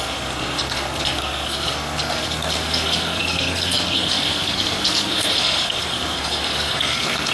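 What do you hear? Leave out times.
Background birdsong of small songbirds: many thin chirps and whistled notes over a low hum.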